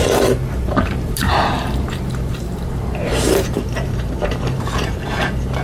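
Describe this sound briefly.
Close-miked eating sounds: a person chewing and biting Spam, rice and kimchi stew.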